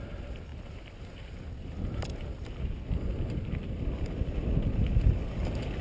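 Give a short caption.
Mountain bike riding down a dry dirt singletrack, heard from a helmet camera.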